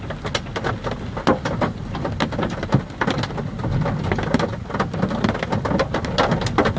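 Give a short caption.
Steady rain pattering on a car's roof and windshield, heard from inside the car.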